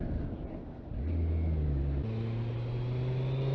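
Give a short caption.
Kawasaki 1400GTR's inline-four engine heard from the rider's helmet camera.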